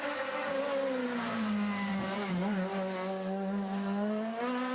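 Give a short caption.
Sports prototype race car engine running at high revs as the car climbs through a bend. Its pitch dips and rises.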